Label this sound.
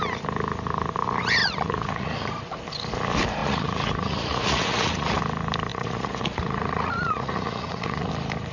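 cat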